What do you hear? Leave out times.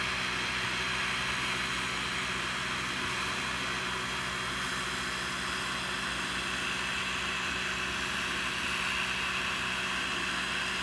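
Creality Falcon 2 22 W diode laser engraver running a cut, its built-in air-assist compressor blowing on the work: a steady whir and hiss with a few steady tones.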